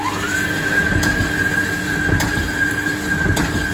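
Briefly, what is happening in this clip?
Indesit IDCE8450 condenser tumble dryer running on test with its new belt.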